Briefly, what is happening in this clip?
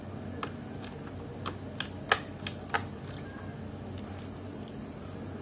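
Irregular small clicks and taps of fingers and a screwdriver handling the plastic underside and hard-drive bay of a Samsung NP300E4X laptop during disassembly.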